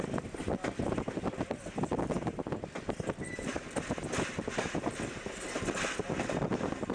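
Railcar wheels rolling along the track, a continuous irregular clatter of clicks and knocks from a stainless-steel track inspection car in motion, mixed with road and wind noise from a vehicle pacing alongside.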